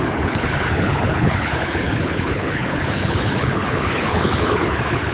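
Steady road traffic noise mixed with wind buffeting the microphone, heard while riding a bicycle along a busy road. A brighter hiss swells briefly about four seconds in.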